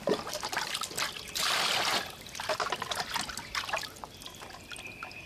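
Water splashing and trickling in a stainless steel bowl as hands wash raw octopus, with scattered small clicks and splashes. A faint steady high tone comes in near the end.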